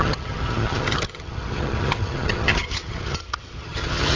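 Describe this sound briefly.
Continuous crackling, rustling noise with scattered small clicks and a few brief dips in level, of the kind made by handling and rubbing.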